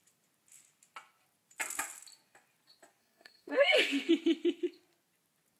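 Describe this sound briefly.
Light clicks and a brief clatter of small wooden toy cars on a wooden zigzag ramp toy.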